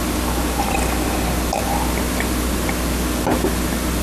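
A man sipping beer from a glass and swallowing, with small wet mouth clicks while he tastes it. A sharper knock comes near the end as the glass is set back down on the table.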